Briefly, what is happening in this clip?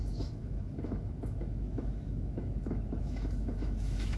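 Toyota Camry SE's engine idling, a low steady hum heard from inside the cabin, with a few faint scattered ticks.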